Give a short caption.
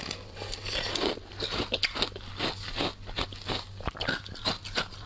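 Block of compressed shaved ice soaked in passion fruit pulp being bitten and chewed, a dense run of crisp, irregular crunches.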